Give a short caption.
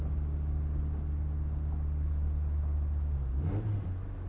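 Volkswagen Rabbit pickup's four-cylinder engine running steadily while driving, with tyre and road noise.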